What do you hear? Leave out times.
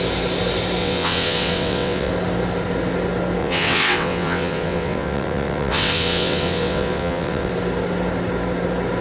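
Steady hum inside an M7 railcar's restroom.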